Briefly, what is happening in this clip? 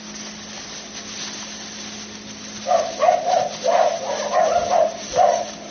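Bedlington terrier puppies yapping.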